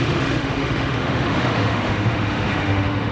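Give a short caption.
MBTA diesel commuter train pulling out past the platform.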